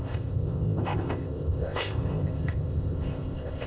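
Truck-mounted borewell drilling rig's engine running steadily, with a high steady whine above it and a few sharp metallic clicks and knocks, the loudest about two seconds in.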